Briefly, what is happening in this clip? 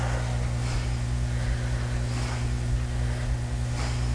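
Steady low hum of room machinery, with faint soft knocks and rustles scattered through it from people doing single-leg glute bridges on foam floor mats.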